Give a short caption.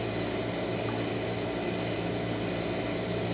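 Steady mechanical hum and whir of an inductively coupled plasma etch system's vacuum pumps and cooling fans, with several steady tones held throughout and a faint whine that rises and falls a few times.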